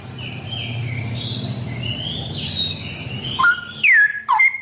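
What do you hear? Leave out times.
Straw-headed bulbul (cucak rowo) singing.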